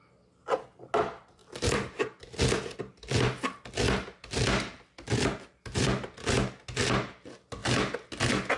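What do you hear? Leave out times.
Chef's knife chopping celery stalks on a plastic cutting board.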